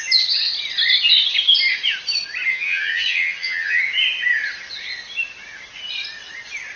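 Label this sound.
birds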